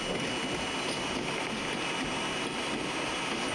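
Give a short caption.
R32 subway car running along the track, heard from inside at the front window: a steady rumble of wheels on rail with frequent clicks over rail joints.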